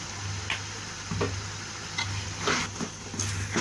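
A steel spoon stirring spice powder into frying tomatoes and onions in a metal kadai. About six short scrapes and clicks of spoon on pan come irregularly, over a low steady hum.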